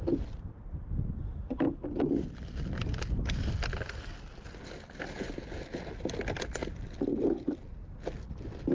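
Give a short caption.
Handling noise from a body-worn camera as the wearer shifts on rock: rustling and scraping with scattered clicks and knocks over a steady low rumble.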